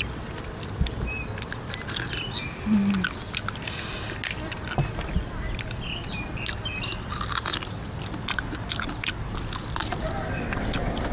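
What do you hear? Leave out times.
A person chewing and biting on roasted pig's feet eaten by hand, with frequent sharp mouth clicks and smacks.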